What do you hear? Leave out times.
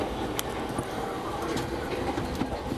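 Yamanote Line electric commuter train heard from inside the car as it pulls out of the station.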